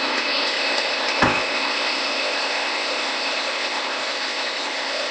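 Steady machine-like running noise, with one sharp knock about one and a half seconds in.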